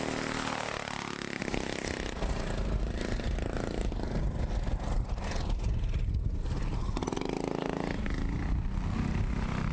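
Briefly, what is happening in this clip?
Stage-one Predator single-cylinder four-stroke go-kart engine being driven hard, its pitch rising and falling several times as the kart accelerates and eases off.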